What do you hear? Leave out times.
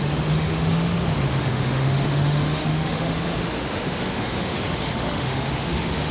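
Fountain jets splashing into a tiled pool, a steady rushing hiss, with a low droning hum that drifts up and down in pitch underneath.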